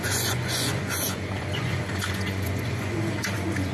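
Three short hissing breaths drawn through an open mouth in the first second and a half, the sort a person takes while eating fiery chilli-laden food, followed by a few faint mouth clicks and smacks.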